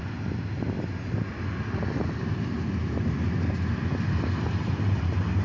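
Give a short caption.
Freight train of flat wagons loaded with steel passing close by: a loud, steady rumble of wheels on rail with scattered clicks over the rail joints.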